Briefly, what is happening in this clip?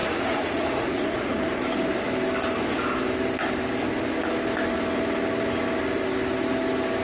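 Steady mechanical hum, with a few sharp light clicks of a utensil against an aluminium pressure cooker as spice-coated vegetables are stirred.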